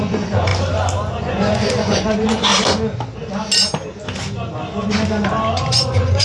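Hands handling a cardboard pizza box on a plastic bag, with scattered sharp clicks and rustles as the box is turned and its sealing tape picked at; a steady low hum runs underneath.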